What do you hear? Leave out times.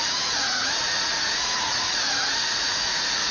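Indoor FPV whoop drone's motors whining at a high pitch that wavers with throttle, over heavy hiss from the onboard recording.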